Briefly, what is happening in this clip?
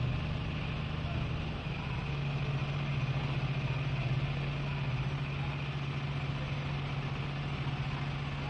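Boom lift's engine running steadily, a low even hum that swells slightly now and then.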